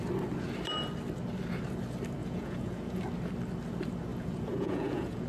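A gloved hand squeezing and swishing palm sugar through coconut milk in a glass bowl: soft wet squelching and sloshing over a steady low hum, with one sharp, ringing clink of the glass about half a second in.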